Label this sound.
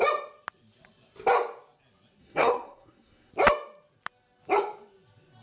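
dog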